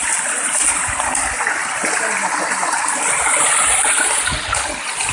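A small stream cascading over rocks into a pool, a steady rush of falling water, with a few brief sharp clicks over it.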